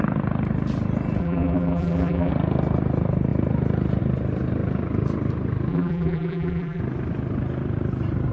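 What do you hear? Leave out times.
Business jet's engines at takeoff power.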